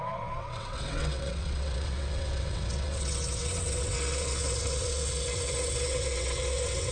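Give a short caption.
Bench grinder motor spinning up with a rising whine.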